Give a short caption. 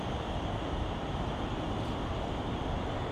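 Jet engines of a Boeing 787 Dreamliner at taxi power, a steady even noise as the airliner rolls past.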